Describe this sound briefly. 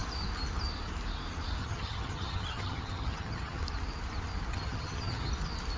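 Steady rain-like hiss with birds chirping at intervals.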